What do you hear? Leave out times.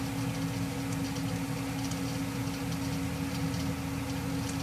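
Steady low hum with one strong constant tone, over which faint scattered ticks come and go.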